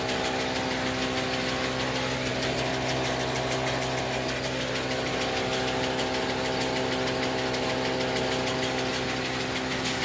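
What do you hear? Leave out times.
Hong Yun pull-out facial tissue machine running: a steady mechanical hum of motors, rollers and conveyor, several held tones over a constant noise.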